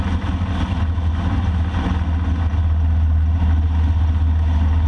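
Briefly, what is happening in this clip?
Motorcycle riding at a steady speed: the engine runs with a continuous low drone under steady road and wind noise.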